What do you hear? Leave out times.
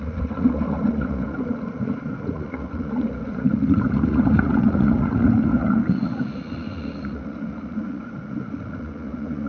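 Underwater rumble and bubbling of air venting from a Mark V hardhat diving helmet's exhaust, a continuous low noise that swells and eases.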